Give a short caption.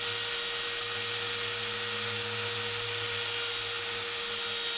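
Router motor running with a steady whine as its bit cuts a spinning wooden blank on a woodturning lathe, the router guided back and forth along a template.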